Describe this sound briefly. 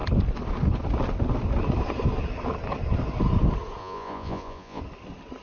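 Mountain bike riding down a dirt forest trail: tyres rolling over dirt and roots and the bike rattling.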